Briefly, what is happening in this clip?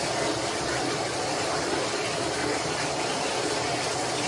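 Water running steadily into a bathtub as a small dog is washed.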